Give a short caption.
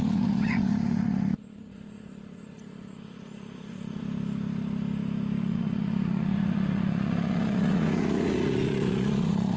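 Polaris Ranger side-by-side's engine running with a steady drone as it tows a roping dummy, swelling and easing with the throttle.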